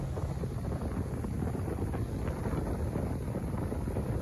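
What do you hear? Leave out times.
Motorboat running steadily at speed: an even engine drone under wind buffeting the microphone and water rushing past the hull.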